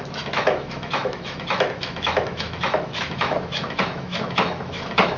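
Leach-style wooden treadle kick wheel knocking in a steady rhythm, a little under two knocks a second, as the treadle is pedalled to keep the wheel head turning.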